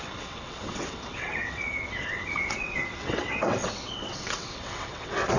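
A bird chirping in short phrases, then a couple of short knocks about three and a half seconds in and near the end as the lawnmower's rear grass box is handled for removal.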